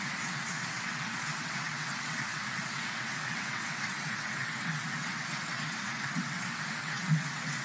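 Audience applauding steadily, with a couple of short knocks near the end.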